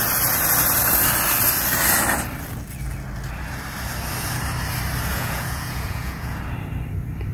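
Small hand-held smoke bomb going off: the lit fuse sparks with a hiss for about three seconds, then a quieter steady hiss as the ball vents its smoke.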